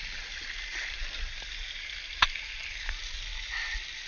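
Water spraying and splashing from a water-park play fountain, a steady hiss, with one sharp knock about two seconds in.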